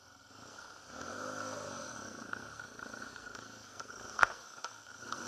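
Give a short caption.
BMW R1200 boxer-twin motorcycle engine revving up and easing off over and over as it picks its way up a rocky track.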